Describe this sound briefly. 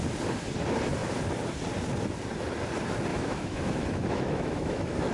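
Steady rushing noise of a snowboard sliding down a groomed run, its base and edges scraping over packed snow, mixed with wind buffeting the microphone.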